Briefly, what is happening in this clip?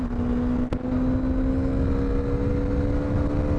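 Bajaj Dominar motorcycle's single-cylinder engine accelerating hard through the gears.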